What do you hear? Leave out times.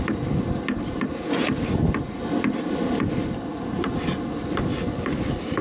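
Chef's knife chopping tomato and cucumber on a wooden cutting board.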